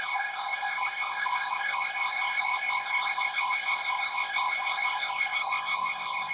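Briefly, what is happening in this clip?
Several NOAA weather radios sounding their alert alarms together, signalling a new warning.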